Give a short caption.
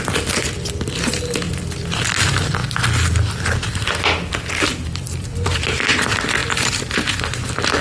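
Clear plastic slime pouches crinkling and crackling as they are handled and squeezed, with irregular sharp crackles that come thicker in stretches.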